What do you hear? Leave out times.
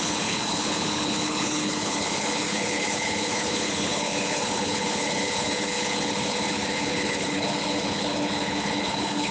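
Flat prestressing duct production line (plastic extruder and corrugator with its travelling mould blocks) running: a steady machine noise with several constant whining tones.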